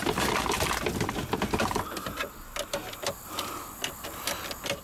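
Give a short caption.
Irregular clicks and light jangling of an ignition key and keychain in a car's ignition switch, with no starter cranking: the clutch pedal has not been pressed in.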